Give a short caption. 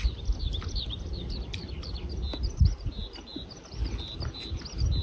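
Small birds chirping and twittering throughout, over a low steady rumble.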